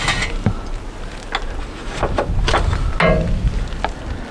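Scattered light metallic clicks and taps from hand work on the exposed rocker arms and valve springs of a V8 diesel engine that is not running. About three seconds in comes one louder clank that rings briefly.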